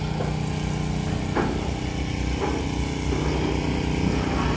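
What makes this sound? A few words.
engine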